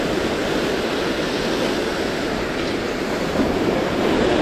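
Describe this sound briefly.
Lake waves breaking and washing over a pebble beach in a steady rush, with wind buffeting the microphone.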